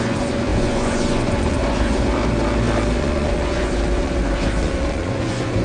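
Adventure motorcycle engine running at a steady cruising speed, heard from the rider's seat along with wind and road noise.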